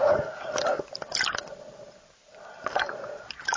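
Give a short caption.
Water gurgling and bubbling around a camera held underwater.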